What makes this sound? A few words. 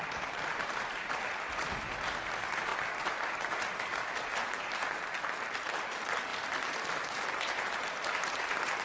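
applause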